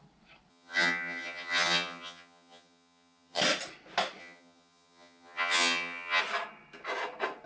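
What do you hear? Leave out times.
Metal discharge-chute cover assembly clanking and rattling as it is lifted off a steel mower deck and set down on the floor: a series of sharp knocks with brief ringing.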